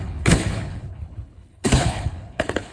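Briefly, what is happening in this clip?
Aerial firework shells launching from mortar racks close by and bursting overhead.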